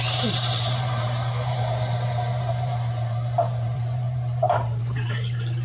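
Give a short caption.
Water rushing through the plumbing as the cold water supply valve is opened to pressurize a newly fitted PEX push-fit tee and quarter-inch line.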